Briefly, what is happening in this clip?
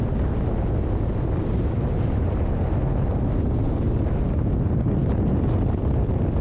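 Wind buffeting the microphone over the steady rush of bow wave and spray from a North-Line 42 Wheelhouse motor yacht running at speed, with its engine drone underneath.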